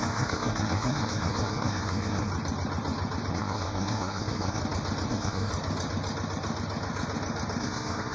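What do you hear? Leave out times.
Engine of a long-arm paddlewheel aerator running steadily, with a rapid, even pulse as it drives the line of paddlewheels.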